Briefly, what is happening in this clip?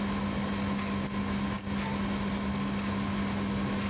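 A steady low hum over constant background hiss.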